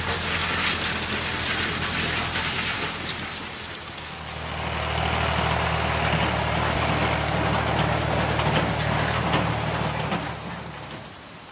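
Farm-machinery engines running steadily under a mechanical clatter, a tractor then a combine: the sound dips about four seconds in, picks up again, and fades out about eleven and a half seconds in.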